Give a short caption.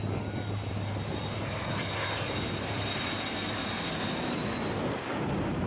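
Turbofan engines of a jet airliner on approach to land, passing low overhead: a steady high whine over broad rushing noise.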